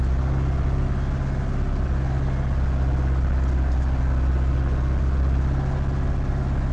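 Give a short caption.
Zetor 7011 tractor's four-cylinder diesel engine running steadily while driving slowly, heard from inside the cab.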